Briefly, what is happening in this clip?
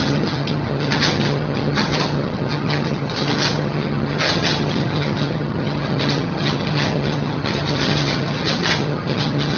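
Rapid, irregular clicking and clacking of a Cubicle Magnetic WuShuang 5x5 speed cube as its layers are turned fast during a timed solve, with bursts of quicker turning, over a steady hiss.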